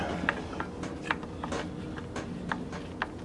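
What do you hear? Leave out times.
Irregular light clicks and taps of a flat screwdriver and fingers working at the crankcase and handle mounts of a Farmertec MS660 chainsaw, at times several clicks in quick succession.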